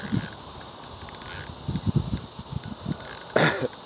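Fishing reel being cranked, its gears clicking in short runs as line is reeled in on a hooked alligator.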